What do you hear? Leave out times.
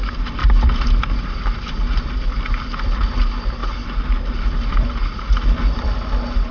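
Mountain bike descending a steep rocky trail: wind rumble on the camera microphone, with tyres crunching over loose rock and the bike and mount rattling and jolting.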